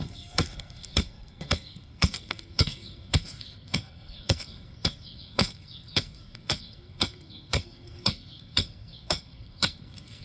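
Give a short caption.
Hatchet chopping a wooden branch.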